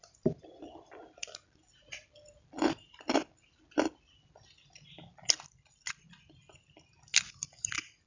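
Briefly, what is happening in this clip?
A person eating with her fingers close to the microphone: chewing and crunching with many short clicks.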